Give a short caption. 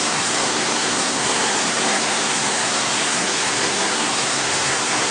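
Snowmelt creek cascading over logs and rocks: a loud, steady rush of whitewater.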